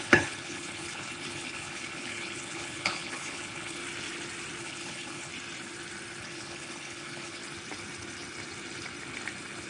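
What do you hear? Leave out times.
A pot of vegetable stew bubbling and sizzling on a gas stove.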